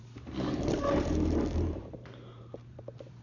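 Muffled rustling and rumbling for about a second, then several light clicks, over a steady low hum.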